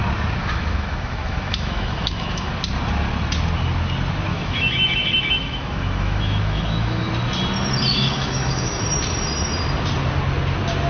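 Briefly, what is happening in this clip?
Street traffic: vehicle engines running in a steady low rumble.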